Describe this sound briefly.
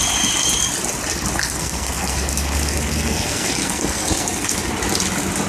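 Heavy rain falling in a steady hiss.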